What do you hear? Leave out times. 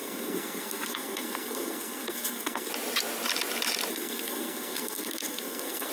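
Ratchet wrench clicking in a quick, even run as the new VVT solenoid's 10 mm hold-down bolt is run in.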